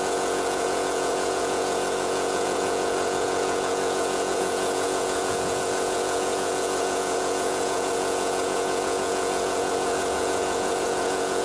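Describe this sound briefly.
Electric air compressor running steadily, a constant mechanical hum with a hiss of air over it, as it feeds a compressed-air paint spray gun spraying primer.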